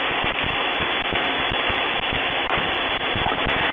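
Computer keyboard keys tapped one at a time at an irregular pace, a scattering of single clicks, over a steady background hiss.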